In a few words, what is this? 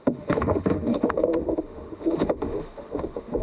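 kayak water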